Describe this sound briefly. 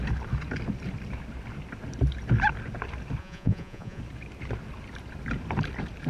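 Kayak being paddled: paddle strokes splashing and water sloshing along the plastic hull, with scattered sharp knocks.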